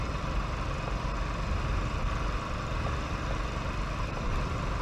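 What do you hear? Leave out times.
Royal Enfield motorcycle running steadily while being ridden.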